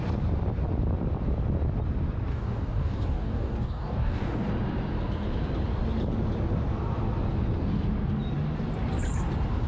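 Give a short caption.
Electric go-kart running at speed.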